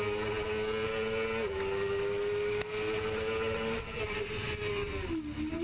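2005 Suzuki GSX-R600's inline-four engine at high revs under full throttle. Its pitch drops for one quick upshift a little under one and a half seconds in, then climbs again. Near the end the engine rolls off and the pitch falls in a step as the rider brakes and downshifts.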